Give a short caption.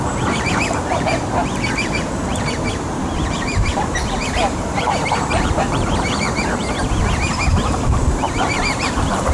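Waterfowl calling, many short calls repeated again and again.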